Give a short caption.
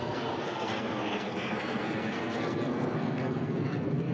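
A Dassault Mirage 2000 fighter jet flying past overhead.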